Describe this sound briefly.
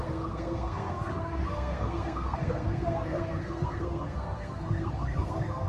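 Several motorcade vehicle sirens yelping at once: many overlapping fast rising-and-falling wails, with steady lower tones and engine rumble underneath.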